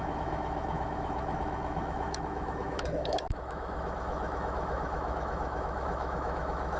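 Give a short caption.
Diesel engine of a Class 43 HST power car idling steadily at a station platform.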